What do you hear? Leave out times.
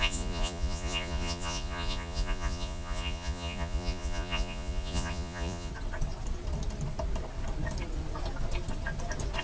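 Fluid dripping from an African land snail held over a measuring jug: a scatter of small, irregular drips over a faint steady hum.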